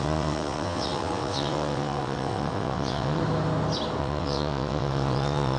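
Low, steady rumble of road traffic, with about five short, high bird chirps in the middle and one arching call near the end.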